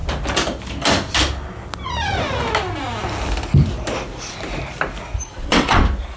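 A few sharp knocks and bumps, with a long squeaky creak that slides down in pitch for about a second and a half in the middle, like a hinge or lid being worked open.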